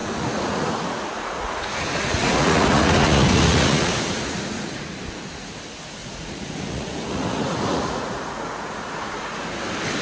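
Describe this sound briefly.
Small sea waves breaking and washing up a sandy beach.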